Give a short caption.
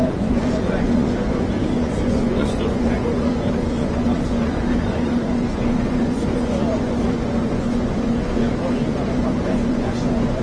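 Interior of an airport bus.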